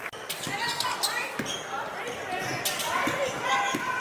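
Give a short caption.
Live game sound of a basketball game in a gymnasium: a basketball bouncing on the hardwood floor in repeated knocks, amid crowd voices and shouts that echo in the hall.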